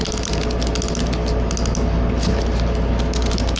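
Typing on a computer keyboard: quick, irregular keystrokes as code is entered, fairly faint, over a faint steady low hum.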